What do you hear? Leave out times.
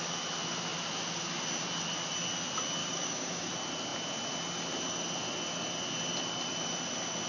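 Air-conditioning outdoor condensing unit running in cooling mode: a steady rush of condenser-fan air with a steady high whine.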